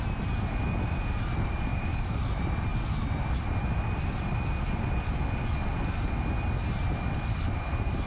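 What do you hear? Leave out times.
Flexible-shaft rotary tool whining steadily while its burr grinds cork in short scratchy passes.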